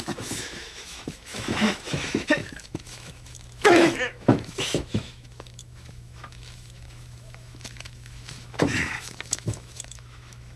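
A man being strangled in a chokehold: strained gasps, grunts and choked cries amid the scuffle of bodies and clothing, loudest about three and a half to four and a half seconds in and again about eight and a half seconds in.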